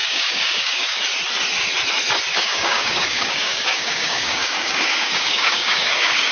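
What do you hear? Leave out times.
High-pressure spray gun hissing steadily as it sprays water and engine-bay cleaning chemical over a car's engine bay.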